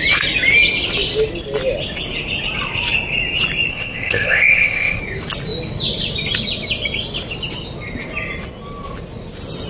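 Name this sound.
bird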